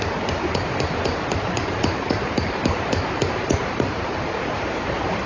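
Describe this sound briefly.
Shallow river flowing steadily.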